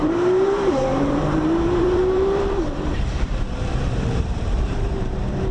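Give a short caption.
Nissan GT-R's twin-turbo V6 accelerating hard through the gears, heard from inside the cabin.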